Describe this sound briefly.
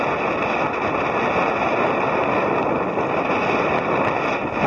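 Strong wind buffeting the microphone: a loud, steady rushing noise with no pauses.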